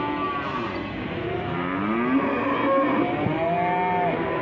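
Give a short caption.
Cattle mooing again and again, long arching calls from several animals, some overlapping.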